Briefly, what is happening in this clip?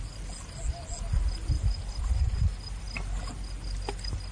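A hooked fish splashing at the surface as it is drawn in on a hand line.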